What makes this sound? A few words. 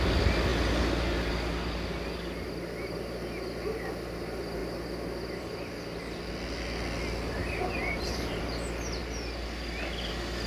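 engine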